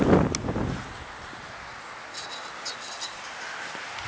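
Wind buffeting the camera's microphone for about the first second, then quiet outdoor air with a few faint high ticks near the middle.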